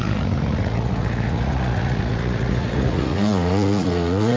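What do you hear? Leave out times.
KTM 250 EXC two-stroke enduro motorcycle engine running on a muddy trail ride.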